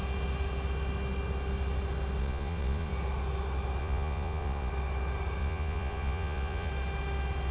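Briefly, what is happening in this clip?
A Boeing 757-200's jet engines running at a steady level on the runway after takeoff clearance: a whine of several high steady tones over a deep rumble.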